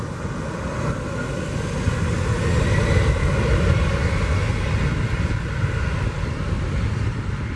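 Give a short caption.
Twin turbofan engines of an Embraer E-Jet airliner spooling up for takeoff: a steady jet noise that grows louder.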